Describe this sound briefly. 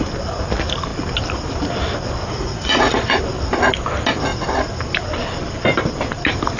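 Eating by hand from a plate of biryani: soft rustles and scattered small clicks as rice is mixed.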